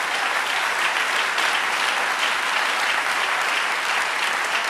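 Congregation applauding at a steady level.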